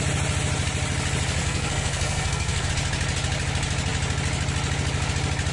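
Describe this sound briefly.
Large band sawmill running steadily.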